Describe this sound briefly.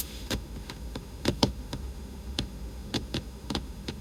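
About a dozen light clicks and taps at irregular intervals.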